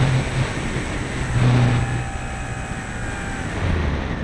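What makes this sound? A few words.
model airplane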